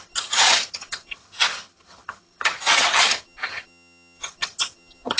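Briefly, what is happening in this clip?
Small magnetic balls clicking together and scraping against each other as they are handled, in a series of short bursts with silent gaps between.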